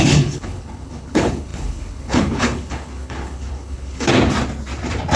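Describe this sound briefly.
Refrigerator doors, drawers and shelves being opened, shut and handled while the fridge is cleaned out: a run of separate knocks and bangs.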